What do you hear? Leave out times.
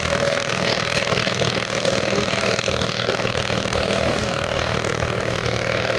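1923 English Electric Wren ultralight monoplane in flight, its 3 hp 398cc ABC flat-twin motorcycle engine and propeller running with a steady buzz.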